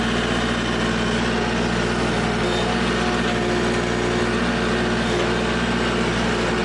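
Kubota L4701 compact tractor's diesel engine running steadily as the tractor moves across the field with its grapple, an even drone with no change in pitch.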